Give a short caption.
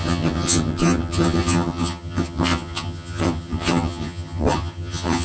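Sheet-metal parts of a folding tent wood stove clinking, tapping and scraping as they are handled and fitted together.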